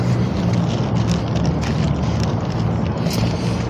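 Street traffic driving past: a steady engine hum under a haze of road noise, with some wind on the microphone.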